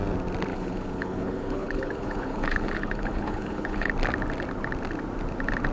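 Inside a Ford Bronco driving a dirt trail: steady engine and tyre rumble, with scattered clicking rattles throughout.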